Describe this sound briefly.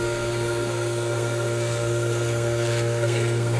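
Spindle motor of a home-built, 3D-printed CNC router running steadily while the bit mills letters into a wooden board.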